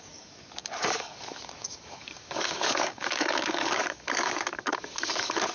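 Plastic food packaging being handled, crinkling and rustling for about three seconds from halfway in, after a single sharp click.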